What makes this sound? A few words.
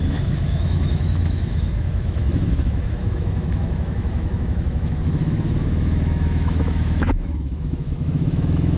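ATV engine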